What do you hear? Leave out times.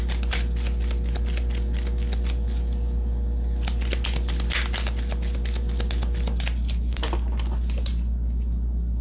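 A deck of oracle cards being shuffled by hand.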